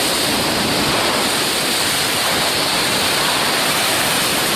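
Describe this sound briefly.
Seawater rushing and spraying steadily along the hull of an IMOCA 60 racing yacht under way, foaming over its canted keel.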